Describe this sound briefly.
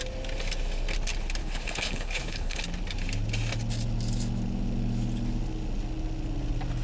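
Road noise and low rumble inside a moving car's cabin.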